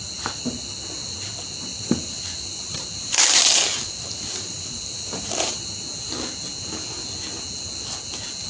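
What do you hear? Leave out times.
Crickets chirring steadily.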